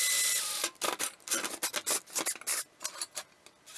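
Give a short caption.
DeWalt 20V cordless drill boring holes through a steel body panel.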